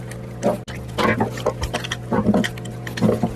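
Metal bar prying apart a corroded, rubber-bonded steel engine mount on a steel workbench: irregular scraping and knocking as the casing halves are levered loose.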